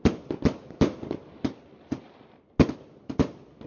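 Rubro multi-shot firework cake firing: a quick, irregular string of about ten sharp bangs, with a pause of about a second in the middle.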